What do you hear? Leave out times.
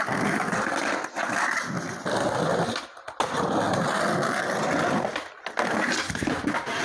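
Skateboard wheels rolling and carving across a concrete bowl, with a rushing rumble that rises and falls. It is broken by sharp clacks and slaps of the board and trucks striking the concrete. The sound stops briefly several times between runs.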